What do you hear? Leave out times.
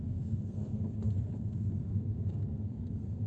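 Steady low rumble of a vehicle driving along a snow-covered road.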